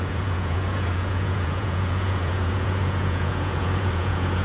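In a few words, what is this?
tractor engine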